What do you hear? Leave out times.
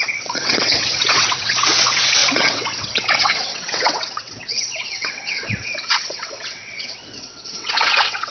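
Tambaqui fish splashing at the water surface as they snatch feed, in irregular bursts of splashing and sloshing: a feeding frenzy.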